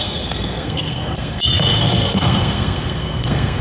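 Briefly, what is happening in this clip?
Basketball play on a hardwood gym court: sneakers squeaking several times at a few different high pitches, with the knock of the ball bouncing.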